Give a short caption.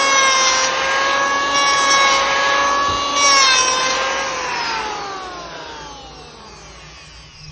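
Electric hand planer running and making repeated passes along a square spruce oar shaft to taper it, each cut adding a rasping burst over the motor's steady whine, which sags slightly under load.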